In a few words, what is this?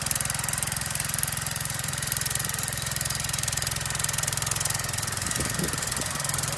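snow blower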